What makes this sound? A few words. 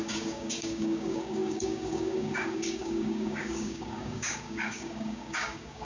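beads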